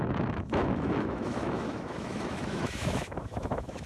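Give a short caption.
Wind buffeting a handheld camera's microphone while skiing downhill, a loud, gusting rumble with a few brief lulls.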